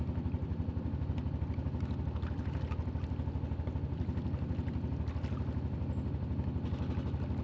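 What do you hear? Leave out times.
A vehicle engine running steadily at low speed.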